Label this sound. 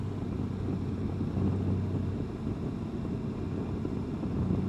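motorcycle engine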